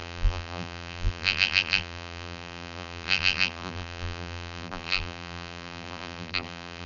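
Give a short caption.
A bird calling: three quick bursts of four or five high, sharp chips.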